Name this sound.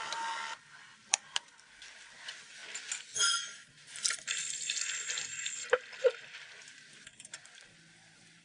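pouring liquid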